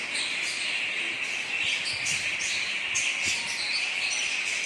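A large flock of budgerigars chattering, with many short high chirps overlapping into a continuous din.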